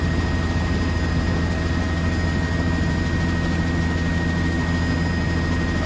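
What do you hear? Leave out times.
Steady low engine drone with a constant thin high whine; no jet is heard passing.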